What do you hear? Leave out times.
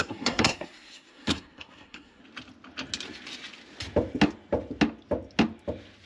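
Brass kitchen-sink P-trap being taken apart with pliers: irregular metal knocks, clinks and scrapes against the brass pipe and nuts, with water from the grease-clogged drain running into a bucket.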